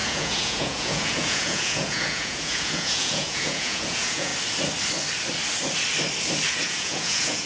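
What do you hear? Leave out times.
Steam locomotive moving slowly with its cylinder cocks open, steam hissing in a steady pulsing beat.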